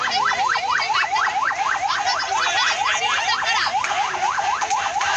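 Ambulance siren sounding a fast yelp: a rapid, unbroken string of rising wails, about five or six a second.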